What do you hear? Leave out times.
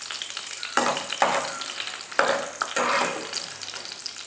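Raisins sizzling as they fry in hot ghee in a pan, stirred and scraped around with a silicone spatula.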